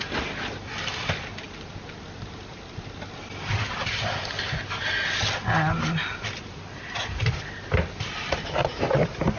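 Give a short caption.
Handling noise from a foam seat pad being unfolded and fitted onto a cupboard bench: rustling.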